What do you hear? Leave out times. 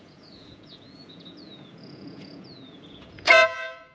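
Small birds chirping and whistling over steady outdoor background noise.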